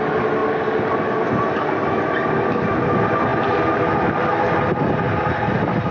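Electric bike motor whining in several tones that creep slowly up in pitch as the bike gains speed under the highest pedal-assist level, over steady wind and fat-tire road noise.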